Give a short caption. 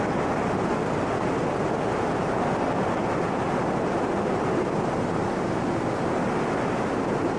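Steady, even rushing noise like wind, with no distinct events.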